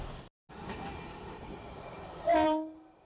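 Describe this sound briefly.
Indian Railways train horn sounding a series of about six blasts, short and long.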